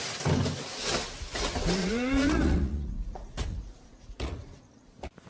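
Plastic trash bag rustling as it is yanked out of a wastebasket, then a rising yell about two and a half seconds in, followed by a few light knocks.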